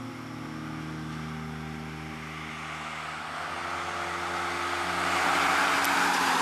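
A car approaching and driving past. The sound of its engine and tyres builds over the second half and is loudest near the end.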